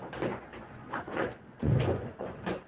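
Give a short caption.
Kittens wrestling on a bed: irregular rustling and scuffling of the bedsheet, with soft bumps.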